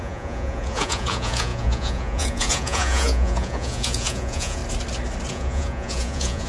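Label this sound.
packaging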